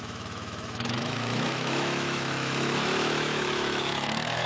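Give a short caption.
ATV engine on Tiger Trax track conversions running.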